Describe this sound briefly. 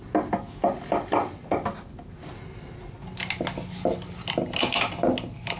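Scattered clicks and clinks of brass plumbing fittings being handled and threaded together as a shutoff valve is fitted to a water filter's outlet.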